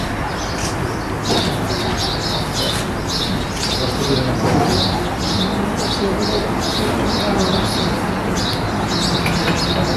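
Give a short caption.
Many small birds chirping at once: a continuous twitter of short, high calls, many overlapping, with no pause.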